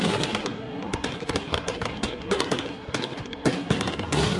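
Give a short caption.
Aerial fireworks display.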